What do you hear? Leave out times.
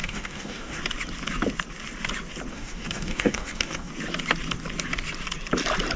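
Small clicks, taps and light water patter around a fishing kayak on calm water.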